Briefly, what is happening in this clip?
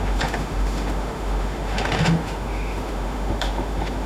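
Scattered light taps and clicks of a wooden spatula against a heart-shaped electric waffle iron as a cooked waffle is lifted out and laid on a plate.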